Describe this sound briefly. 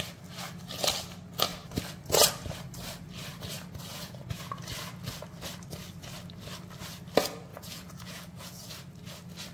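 Metal spoon clinking and scraping against an aluminium mixing bowl while shredded green mango salad is tossed.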